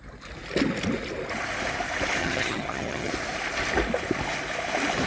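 Steady rushing water noise that starts about half a second in, with a few low knocks.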